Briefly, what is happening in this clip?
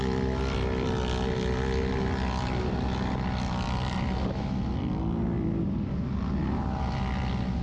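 ATV engine running loudly under load.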